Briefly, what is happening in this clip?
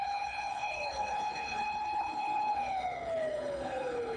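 Japanese fire ladder truck's siren wailing.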